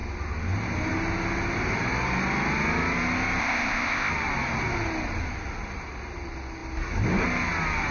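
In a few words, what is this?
car engine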